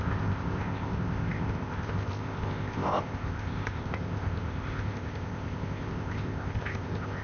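A mallard quacks once, a short call about three seconds in, over a steady low background rumble.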